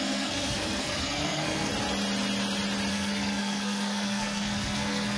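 Electric jigsaw running and cutting through a plywood sheet, a loud, steady buzz of motor and reciprocating blade. A steady low hum settles in about one and a half seconds in.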